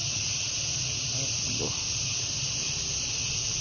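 Steady high-pitched outdoor hiss with a low hum underneath; a faint brief voice sounds about two seconds in.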